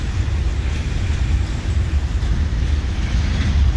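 Diesel freight locomotives running, a steady low rumble.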